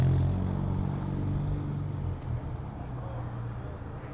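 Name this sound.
car engine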